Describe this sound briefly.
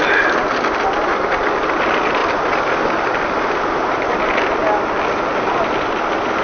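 Outdoor promenade ambience: indistinct chatter of passers-by over a steady background hiss, with a few faint scattered ticks.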